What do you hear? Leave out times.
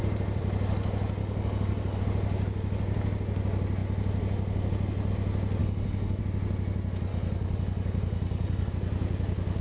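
Steady low engine drone and running rumble of a 1/8-scale SOO Line F7A ride-on locomotive pulling the train.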